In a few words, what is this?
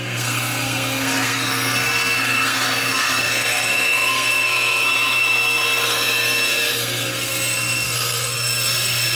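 table saw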